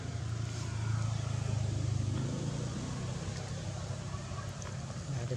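Low, steady rumble of a motor vehicle engine running nearby, growing louder in the middle and then easing off.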